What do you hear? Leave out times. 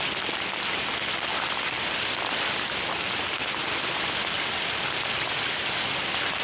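Steady rain falling on open water, with scattered sharper drop ticks.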